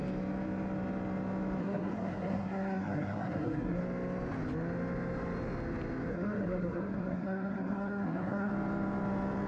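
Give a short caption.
Arctic Cat snowmobile engine running under way.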